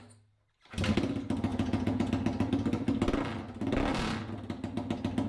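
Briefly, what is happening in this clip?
2017 Honda CRF450R's single-cylinder four-stroke engine running with both mufflers off, so it exhausts straight out of the open pipes, unbearably loud. Two short bursts come first.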